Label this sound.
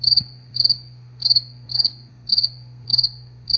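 cricket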